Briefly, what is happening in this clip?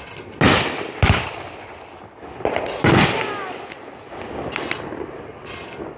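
Aerial fireworks shells bursting overhead.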